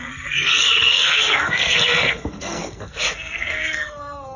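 Two domestic cats squabbling: a loud, harsh hissing screech about a second in, a few shorter cries, then near the end a long low yowl that slides down in pitch and holds.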